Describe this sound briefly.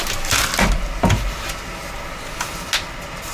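Wooden under-sink cabinet doors being opened and bottles and cleaning supplies inside being handled and shifted: scattered knocks and clicks.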